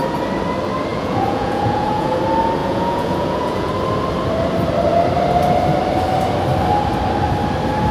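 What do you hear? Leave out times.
Electric metro train's traction motors whining over the rumble of wheels on rail.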